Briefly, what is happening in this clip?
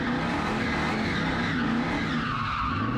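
Twin-turbo LS V8 in a Fox-body Mustang drift car, revving hard with its pitch climbing and falling again and again, while the tyres skid and squeal. It eases off briefly a few times along the way.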